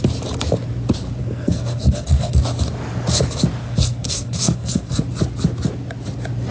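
A hand brushing and rubbing across sketchbook paper in short, irregular scratchy strokes, quickest about halfway through.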